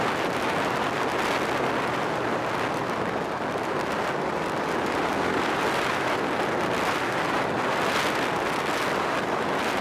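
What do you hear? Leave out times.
Quad (ATV) engine running steadily on the move, mixed with wind rushing over the microphone.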